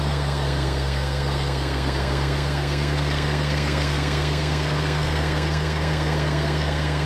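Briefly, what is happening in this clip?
Diesel dump truck engine running steadily under load while tailgate-spreading a load of stone up a steep slope.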